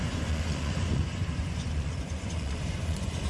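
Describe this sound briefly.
Swaraj 8200 combine harvester's diesel engine running steadily while harvesting, a constant low hum.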